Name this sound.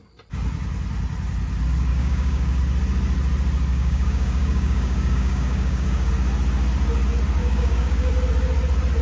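UTV engine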